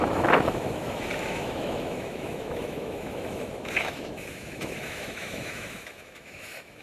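Skis scraping and hissing over wet spring slush, with a sharper scrape about half a second in; the sound fades near the end as the skier slows down.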